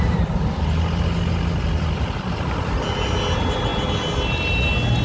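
Cars driving past close by at low road speed, a steady low rumble of engines and tyres.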